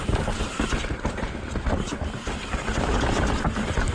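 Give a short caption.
Mountain bike riding fast down a dirt forest trail: tyres rolling and crunching over dirt and roots, with frequent sharp knocks and rattles from the bike over bumps, and rushing noise of air over the microphone.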